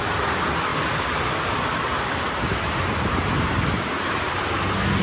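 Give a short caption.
Steady city road traffic noise mixed with wind buffeting the microphone.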